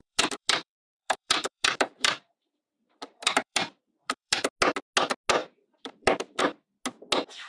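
Small magnetic balls snapping together with sharp clicks, in quick clusters of three to seven separated by short silent pauses.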